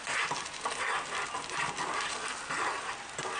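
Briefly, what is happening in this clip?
Beaten eggs sizzling in a frying pan while a fork stirs and scrambles them, with frequent small scrapes and taps of the fork against the pan.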